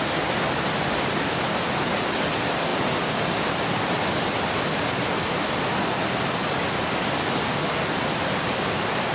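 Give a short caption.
Steady background hiss with a continuous high-pitched whine that holds one pitch throughout.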